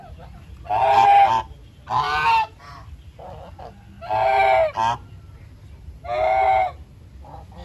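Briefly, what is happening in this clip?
Domestic geese honking.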